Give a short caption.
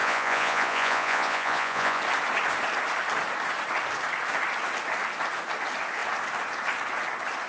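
Large audience applauding.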